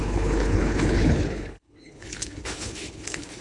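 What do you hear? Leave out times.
Street sound of a car driving past.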